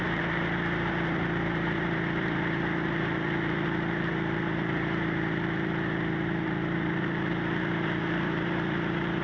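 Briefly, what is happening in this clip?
Motorcycle engine and exhaust running steadily at a constant cruising speed, with wind rush over the rider and road noise. The engine note holds an even pitch with no change in throttle.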